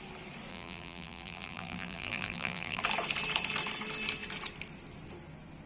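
Boiled chana and urad dal poured into a hot pan of fried onion-tomato masala, the liquid gushing and splashing. It is loudest from about one and a half to four and a half seconds in, then dies down.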